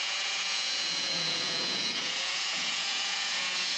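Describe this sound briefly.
Some scraping and knocks.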